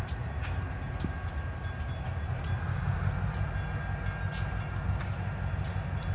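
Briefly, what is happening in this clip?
EMD SW1200 diesel switcher locomotive running with a steady low rumble as the train moves.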